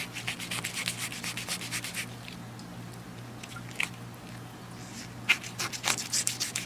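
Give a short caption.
Fillet knife cutting through a snook's scales and skin, a rapid crackling scrape in two long runs.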